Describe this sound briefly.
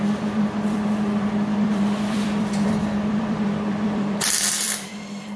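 Wire-feed (MIG) welder laying weld beads on a steel transmission crossmember bracket: a steady crackling hiss of the arc in three long runs with short pauses between, after a few brief tack bursts.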